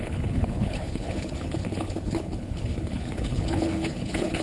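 Mountain bike riding fast down a dirt trail: a steady rumble of tyres over dirt and roots with clattering knocks from the bike. A brief steady hum comes in near the end.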